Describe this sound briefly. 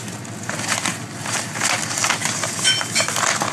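Newspaper and tissue bedding crinkling and rustling under moving African grey parrot chicks, with scattered light clicks and scratches.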